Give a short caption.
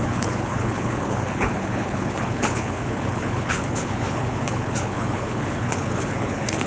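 Steady low hum with a few faint, scattered clicks and taps.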